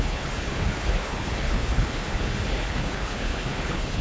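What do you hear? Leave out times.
Steady hiss of rain, with a few short faint high tones here and there.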